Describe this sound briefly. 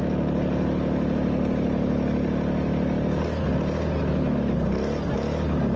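Heavy off-road trial truck's diesel engine working under load on a steep climb, running loud and steady.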